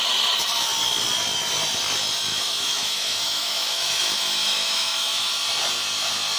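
Maktec abrasive cut-off saw running and grinding through flat steel strip: a high motor whine that sags slightly as the disc bites in, then a steady grinding through the cut.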